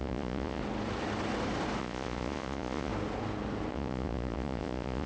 淡水觀海長提, New Taipei City - Wave of sound
Wave of sound
Zoom H2n MS+XY
Tamsui District, New Taipei City, Taiwan